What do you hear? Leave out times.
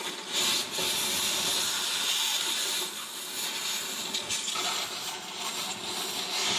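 Oxy-fuel cutting torch running with a steady, loud hiss as it cuts a stuck bearing out of a John Deere 568 round baler's drive roller, with a few brief dips.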